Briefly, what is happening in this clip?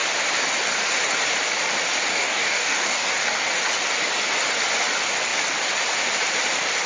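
Two swollen, muddy mountain streams rushing together at their confluence: a steady, loud wash of fast, turbulent water in flood.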